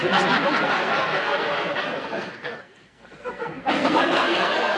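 Studio audience laughing: a burst of laughter that dies away after about three seconds, then a second wave of laughter about four seconds in.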